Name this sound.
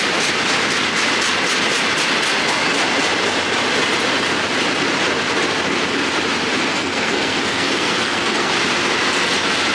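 freight train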